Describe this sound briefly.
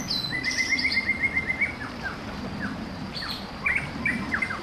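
Birds chirping, a mix of short chirps and rapid trills that come and go throughout, over a faint steady hiss.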